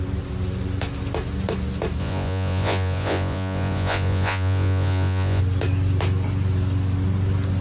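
Mallet tapping a double-roller timing set's cam and crank sprockets onto the snouts of a Ford 302 small-block, driving the two gears on together: about ten sharp taps, mostly in pairs, stopping a little after six seconds. A steady low hum runs underneath.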